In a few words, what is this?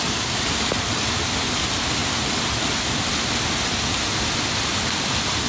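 waterfall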